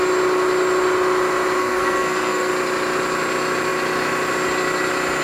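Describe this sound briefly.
Milling machine running steadily, its spindle turning a cutter that is machining a counterbore into a model steam engine cylinder casting, with a steady motor whine.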